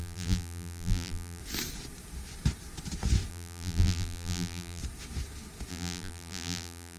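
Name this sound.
footsteps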